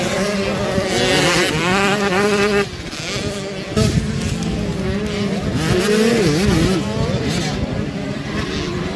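Motocross dirt bike engines revving, their pitch rising and falling with the throttle through corners. There is an abrupt change in the engine sound about four seconds in.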